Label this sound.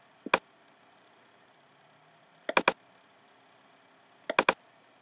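clicks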